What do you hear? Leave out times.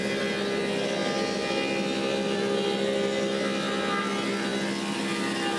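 Woodmaster 725 planer running steadily, its cutterhead planing a spalted apple slab fed through it: a constant machine drone with a few fixed tones over a hiss of cutting.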